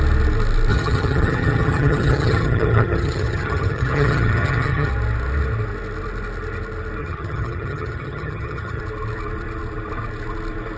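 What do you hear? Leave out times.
Motorcycle engine running under a bike-mounted camera: it swells several times as the bike pulls away and accelerates, and settles to a steadier, quieter hum in between, as when idling or rolling slowly in traffic.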